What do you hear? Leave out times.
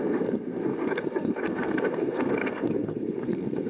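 Gusting storm wind in a snowstorm rushing over the microphone.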